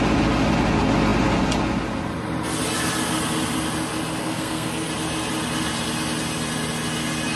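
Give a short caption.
Frick 00 circular sawmill running under its three-cylinder Detroit Diesel engine: a steady mechanical drone with the spinning blade.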